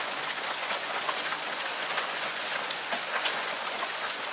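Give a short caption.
Hail and rain falling steadily, a dense patter of many small impacts with a few louder single hits.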